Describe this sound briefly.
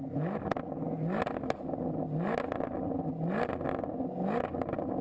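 Jaguar F-Type's 5.0-litre supercharged V8 through a QuickSilver sport exhaust, revved in a quick series of blips at a standstill, with crackles and pops on the overrun each time it drops back.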